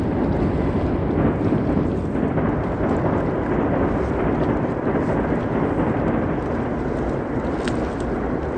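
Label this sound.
wind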